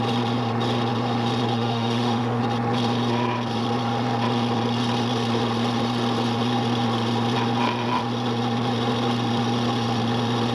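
Small rotary carving tool running at a steady speed, its bit cutting carving detail into a wooden shad-bait lure blank, a constant motor hum that starts abruptly.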